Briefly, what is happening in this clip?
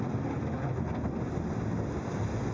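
A boat running steadily under way: a constant, loud low engine rumble.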